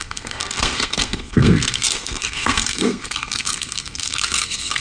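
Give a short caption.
Crinkling and tearing of packaging as a pack of e-cigarette cartridges is opened by hand, a steady run of irregular crackles and small clicks.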